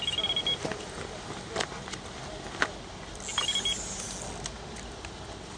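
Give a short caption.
Delkim TXi carp bite alarm sounding a run.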